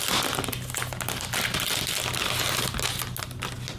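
Crinkling wrapping on a set of greeting cards being handled and opened by hand, dense crackles that thin out over the last second or so.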